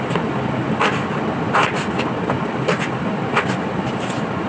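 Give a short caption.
Raw potato being peeled with a small knife: short, irregular scraping strokes of the blade on the skin, over a steady background hiss.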